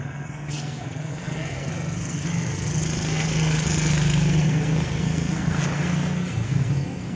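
Small van's engine running at low speed, a steady low hum that swells to its loudest about halfway through and eases off near the end.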